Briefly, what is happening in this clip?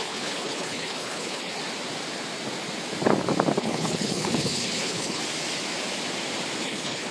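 Steady rush of water: the river's floodwater pouring through its breached sandbar into the ocean surf.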